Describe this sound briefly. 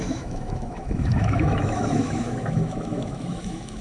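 Scuba diver breathing through a regulator underwater. Each breath is a short hiss on the inhale.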